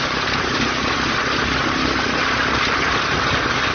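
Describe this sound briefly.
A motorcycle-and-sidecar tricycle's engine running steadily on the move, with steady wind and road noise over it.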